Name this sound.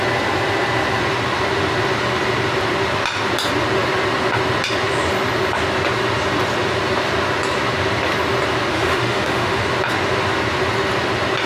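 spoon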